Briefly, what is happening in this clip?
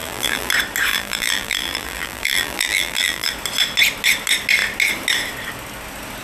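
A metal spoon clinking and scraping against the inside of a bowl, scooping up food.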